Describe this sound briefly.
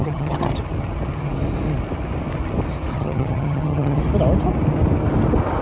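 Riding noise from an e-bike: tyres rolling on asphalt and wind on the microphone, with a faint low motor hum that comes and goes.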